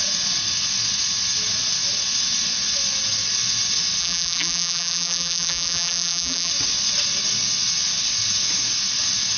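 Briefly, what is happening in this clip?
Steady high-pitched hiss with a faint low hum under it.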